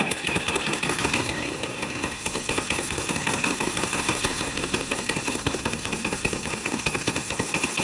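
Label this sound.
model steam engine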